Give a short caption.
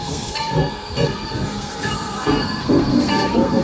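Santa Cruz Portland Cement No. 2 steam locomotive chuffing in a steady rhythm as it pulls its train past, the cars rolling on the rails.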